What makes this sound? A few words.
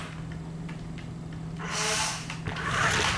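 electric motor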